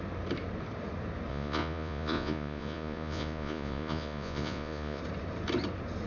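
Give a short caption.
A small parrot gnawing at a wooden cupboard edge with its beak: scattered sharp cracks and knocks of chewed wood, with about eight louder snaps, and short squeaks in between, over a steady low hum.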